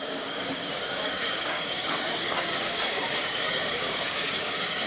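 Small narrow-gauge steam tank locomotives on the move, giving a steady hiss of steam mixed with running noise.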